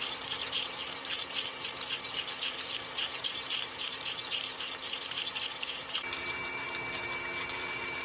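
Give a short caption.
A 50 mm indexable insert drill (U-drill) running at about 400 RPM, steadily boring into solid 4140 steel on a large bed mill. Flood coolant is spraying and steel chips are breaking off in a fine crackle.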